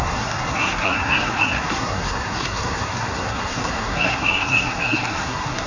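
Puppies eating from a big metal pan, with scattered soft clicks of chewing and of food against the pan. A bird sings in the background: a phrase of four short, identical chirps about half a second in, and the same phrase again some three seconds later.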